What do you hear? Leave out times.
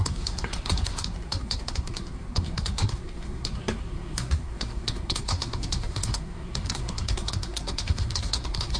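Typing on a computer keyboard.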